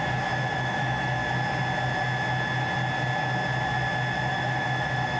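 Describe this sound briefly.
Tupolev Tu-134's rear-mounted Soloviev D-30 turbofan engines heard from inside the cabin while the aircraft taxis at low power. It is a loud, steady whine with a higher whistle above it and a low fluttering hum underneath.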